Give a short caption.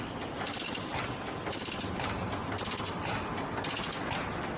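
ZJ-217 HuaEn fabric pleating machine running and pleating cloth.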